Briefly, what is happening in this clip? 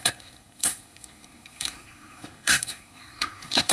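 Hard plastic toy playset parts clicking and knocking as pieces of a Tomica car wash are snapped and fitted together: sharp clicks in two clusters.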